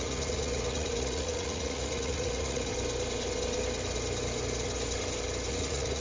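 Wet cabochon grinding machine running steadily, its motor giving a constant hum with a steady mid-pitched tone, while a piece of snowflake obsidian is worked against its grinding wheel.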